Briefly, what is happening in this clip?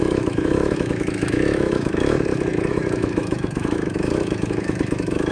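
Enduro motorcycle engine running under load over rough ground, the revs rising and falling again and again, with steady clattering and knocking from the bike.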